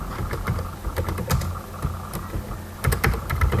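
Computer keyboard keys clicking as words are typed, in irregular runs of keystrokes with a quicker cluster near the end.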